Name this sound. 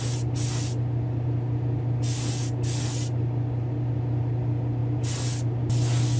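spray paint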